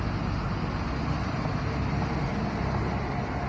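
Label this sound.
boat motor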